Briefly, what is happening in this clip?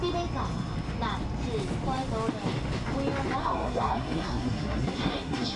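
TRA EMU500 electric multiple unit running at speed, heard from inside the carriage as a steady low rumble of wheels and running gear.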